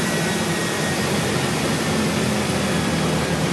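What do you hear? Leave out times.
Scania N230UB single-decker bus's five-cylinder diesel engine and running noise, heard from inside the saloon.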